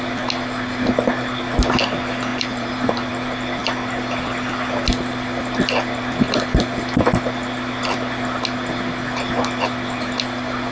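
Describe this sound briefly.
Scattered computer mouse clicks, a few close together, over a steady low hum and faint hiss.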